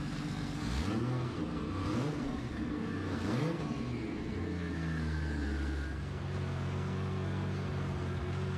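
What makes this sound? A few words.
car engine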